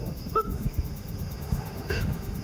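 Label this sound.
animal calls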